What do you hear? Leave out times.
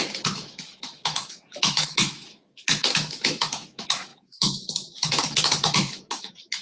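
Typing on a computer keyboard: quick runs of keystrokes in bursts, with short pauses between commands.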